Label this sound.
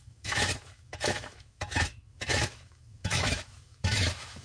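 shovel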